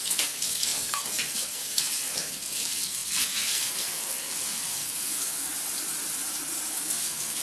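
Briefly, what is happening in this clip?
Shower spray running steadily, water splashing onto a person and a tiled wall.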